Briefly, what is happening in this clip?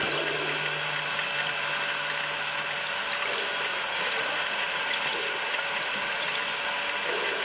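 Underwater ambience heard through a camera housing: a steady hiss.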